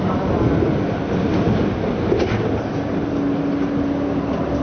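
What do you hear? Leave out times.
Osaka Monorail car running along its guideway, heard from inside the car.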